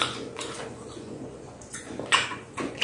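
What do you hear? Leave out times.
Petai (stink bean) pods being split and peeled apart by hand.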